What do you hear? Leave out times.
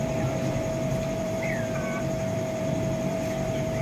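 Steady machine hum with a constant mid-pitched tone, like a fan or motor running, with a few faint short chirps from birds over it.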